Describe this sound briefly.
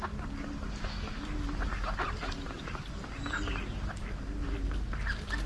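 A fowl calling over and over.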